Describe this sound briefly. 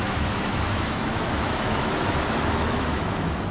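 Pachinko parlour din spilling from an open entrance: a loud, steady wash of noise from the machines.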